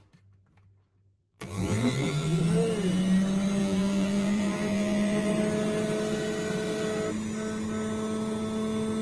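A Philips juicer's rebuilt 220 V DC brushed motor switches on about one and a half seconds in, spinning up quickly with a rising whine and then running steadily at full speed with no load. This is the test run after the motor repair. Before it starts there are only faint handling clicks.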